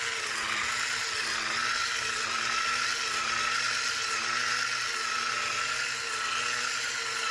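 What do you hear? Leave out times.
Electric hand mixer with wire whisk beaters running steadily at low speed, beating a thick cream cheese mixture in a bowl. The motor whine is even.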